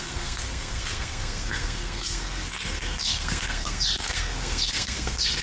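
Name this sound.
footsteps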